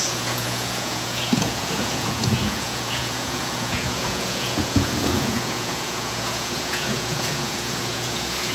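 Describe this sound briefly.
Metal baking pan going into a gas oven.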